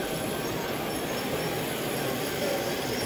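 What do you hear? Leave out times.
Several toy trains running on a floor layout of plastic track, a steady mechanical running noise of small motors and wheels on track.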